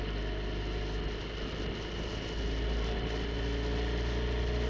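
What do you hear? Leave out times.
BMW R1250 GS Adventure's boxer-twin engine running while riding.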